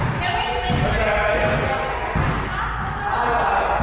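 Voices talking in an echoing gymnasium, with sharp knocks repeating about every three-quarters of a second.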